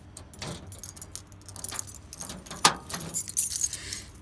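Handling noise: light rustling and small jingling clicks as the camera is moved along the truck's door, with one sharp click about three seconds in, over a steady low rumble.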